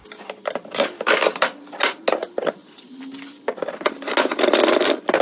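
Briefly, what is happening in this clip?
Steel parts handled on a wooden workbench: a series of clanks and knocks as a steel rod and painted steel mounting plates are moved.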